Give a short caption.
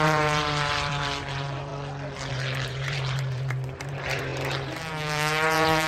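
Aerobatic biplane's propeller engine droning through manoeuvres.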